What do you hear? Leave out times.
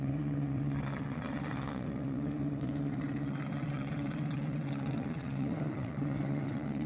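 Engines of classic cars and a vintage pickup rolling slowly past in a line, a steady low engine rumble throughout.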